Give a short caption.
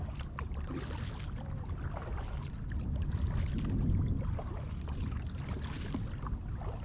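Kayak paddle strokes in the water, with splashes and drips from the blade, over a steady low rumble.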